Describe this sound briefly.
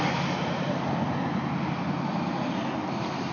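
Street traffic ambience.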